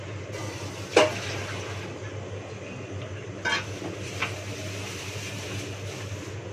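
Kitchenware being handled at a counter: one sharp clink about half a second in, then two lighter knocks around three and a half seconds in, over a steady low hum.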